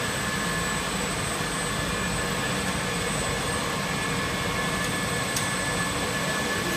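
Rubber extrusion and vulcanization production line running: a steady machinery drone with fan noise and a constant high whine. Two faint ticks come in the last few seconds.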